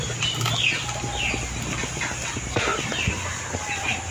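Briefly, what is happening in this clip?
Small birds chirping over and over.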